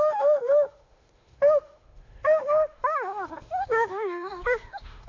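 Hunting hounds yelping and bawling over a downed buck: a quick run of short yips at the start, then repeated bursts of wavering, bending cries through the rest.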